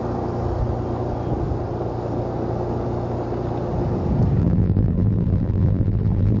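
Toyota Land Cruiser FZJ80 driving at speed, heard from inside the vehicle: a steady drone of engine and tyres. About four and a half seconds in it turns to a rougher, louder low rumble with wind buffeting the microphone.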